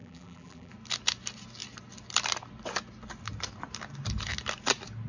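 A 1986 Fleer wax-paper card pack being handled and torn open: a run of sharp, irregular crinkly clicks starting about a second in, over a faint low hum.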